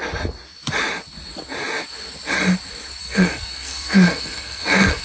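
A man breathing hard and fast, about one breath every second or a little less, some breaths with a voiced edge. The loudest comes about three and a half seconds in. A steady, thin, high insect buzz runs behind.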